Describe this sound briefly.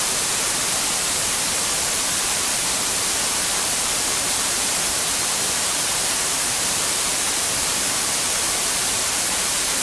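Analog TV static: a steady, even hiss of white noise, brightest in the high end, with no breaks or changes.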